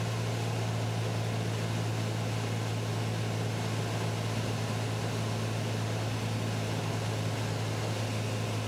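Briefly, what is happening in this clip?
Cessna 206's six-cylinder piston engine and propeller droning steadily in flight, heard from inside the cabin as a loud, even low hum.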